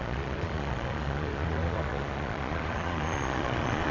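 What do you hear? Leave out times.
Steady street traffic noise with people talking over it.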